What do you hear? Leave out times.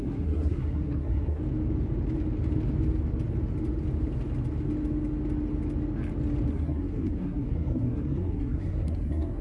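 Truck's diesel engine and tyre noise heard from inside the cab while cruising: a steady low rumble with a humming engine tone that rises and falls slightly.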